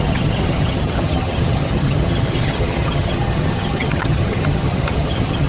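Steady high-pitched insect chorus, with a few faint clicks about three and a half seconds in.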